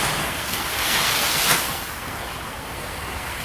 Huxi Township, Penghu County - Coast
Coast, Waves
Zoom H2n MS+XY
Husi Township, 202縣道, 21 October 2014, 11:05